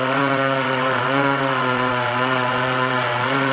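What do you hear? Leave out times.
Chainsaw engine running at high speed, its pitch stepping and wavering.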